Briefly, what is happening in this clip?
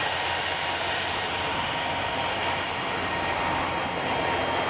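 Twin turbofan engines of a Cessna 680 Citation Sovereign running at taxi power: a steady jet whine with a thin high tone over a rushing noise.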